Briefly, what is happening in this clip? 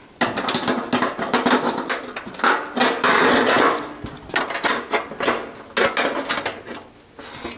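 A small cordless cutting tool winding down.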